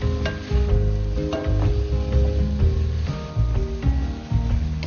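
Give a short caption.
A wooden spatula stirs and tosses bean sprouts and julienned vegetables in a hot nonstick wok. The food sizzles as it fries, and the spatula scrapes and now and then taps against the pan.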